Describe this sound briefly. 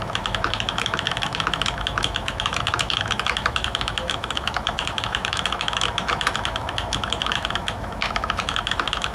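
Fast typing on a Montage prototype mechanical keyboard with lubed Wyse Cherry black linear switches on 55 g springs and an aluminium plate: a dense clatter of keystrokes.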